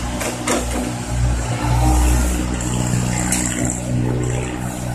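Komatsu PC70 excavator's diesel engine running under hydraulic load as the machine swings and lowers its bucket, getting louder about two seconds in, with a few sharp knocks.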